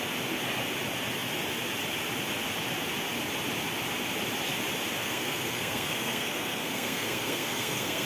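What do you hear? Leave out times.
Steady rush of stream water flowing over and around boulders.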